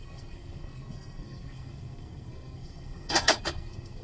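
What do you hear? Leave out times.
Steady low background hum.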